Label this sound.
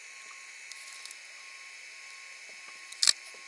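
handling noise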